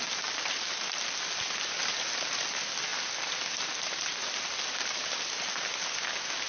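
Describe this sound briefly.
Steady rain falling on wet leaves and ground, with scattered ticks of single drops.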